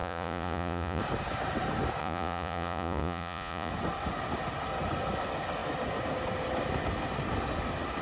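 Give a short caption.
Shantui crawler bulldozer working under load: its diesel engine running hard while the steel tracks clank and squeal as it pushes dirt.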